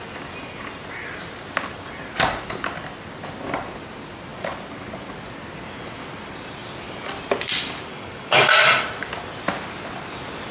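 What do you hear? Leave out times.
Rubber fuel hoses being worked onto a new plastic inline fuel filter: a few sharp knocks and handling noises.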